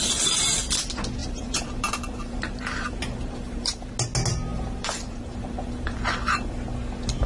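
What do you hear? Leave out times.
Metal measuring spoons clinking and tapping as baking powder is scooped and added to flour in a stainless steel mixing bowl: a scatter of light clicks.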